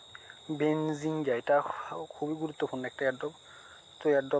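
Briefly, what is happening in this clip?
A voice talking in short phrases over a steady high-pitched whine that runs without a break.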